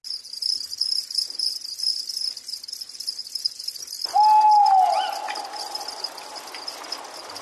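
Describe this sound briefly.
Night-time outdoor ambience: a steady high insect trill like crickets.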